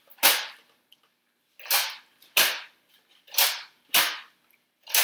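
Toy Nerf dart blasters firing, about six short sharp shots at uneven intervals.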